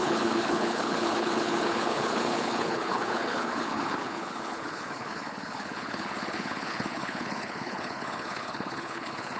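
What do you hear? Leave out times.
Portable bandsaw mill driven by a Kohler gasoline engine, running under load as the band blade saws through a hardwood log.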